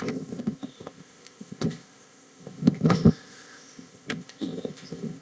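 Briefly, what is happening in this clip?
Irregular knocks and clunks on a plastic fishing kayak's hull, with some water splashing as a small bass is let go over the side and a few sharp clicks from handling tackle.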